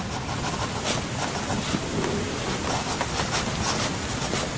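Graphite of a 2 mm lead-holder pencil scratching faintly on sketchbook paper in short, repeated strokes.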